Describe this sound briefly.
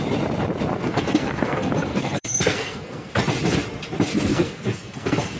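Moving express passenger train heard from the coach doorway: the steady rumble of wheels on rails, with clickety-clack over the rail joints.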